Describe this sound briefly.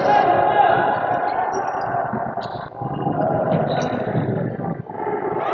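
Futsal played in a large, echoing hall: players shouting and calling to each other while the ball is kicked and bounces on the court floor.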